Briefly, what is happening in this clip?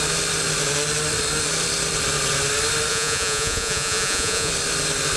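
Syma X8HW quadcopter's motors and propellers whining steadily as heard from the GoPro mounted on it, the pitch wavering a little as the motors work to hold the heavy GoPro against gusty wind. Wind noise on the microphone runs underneath.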